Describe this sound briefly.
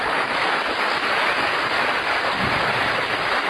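Audience applauding steadily at a loud, even level.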